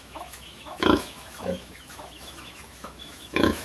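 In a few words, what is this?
pig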